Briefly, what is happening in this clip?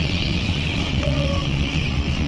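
Indian Railways freight train of open box wagons rolling past at close range: a steady rumble of steel wheels on the rail with a hiss of rail noise over it.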